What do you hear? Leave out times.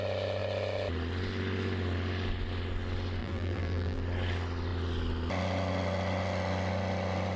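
Case IH tractor diesel engines running hard under load while pulling a weight-transfer sled: a steady, loud engine drone.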